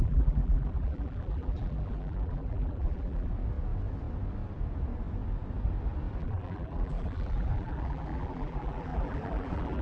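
Wind rumbling on the microphone as it moves along a city street, mixed with road traffic noise. A passing vehicle's hiss swells over the last few seconds.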